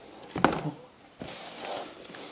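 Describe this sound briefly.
Handling of an opened cardboard model-kit box and the plastic-bagged parts inside it: several sharp knocks with light rustling and crinkling between them.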